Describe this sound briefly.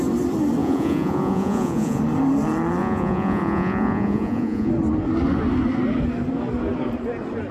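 Several autograss saloon cars racing on a dirt oval, their engines revving hard, the notes rising and falling as the cars accelerate and lift through the bends.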